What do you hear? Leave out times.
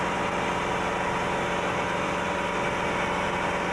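Sandblasting: an air compressor's motor running steadily under the hiss of a sandblasting gun stripping old paint.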